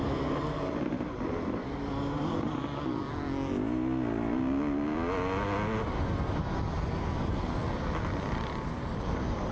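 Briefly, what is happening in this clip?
Honda CR500 two-stroke single-cylinder engine ridden hard on a motocross track, its revs climbing and dropping over and over as it accelerates, shifts and rolls off for turns, heard from a camera mounted on the bike.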